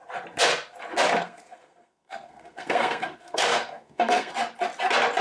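Plastic tip-up's reel lever being pulled off its post and snapped onto the other side: a string of sharp plastic clicks and knocks, the loudest about three and a half seconds in.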